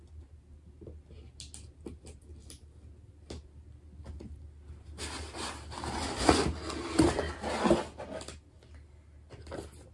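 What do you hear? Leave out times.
Contents of a cardboard box being handled and its paper packing rustled by hand: a few faint clicks and taps.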